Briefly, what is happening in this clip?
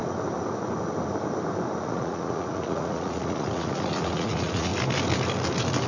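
A machine running with a steady mechanical drone.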